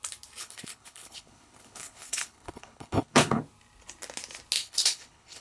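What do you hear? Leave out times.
A Pokémon card booster pack's wrapper being torn open and crinkled by hand, with irregular crackling and rustling.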